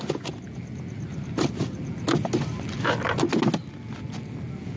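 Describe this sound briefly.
Fishing rod and spinning reel being handled: clusters of sharp clicks and knocks.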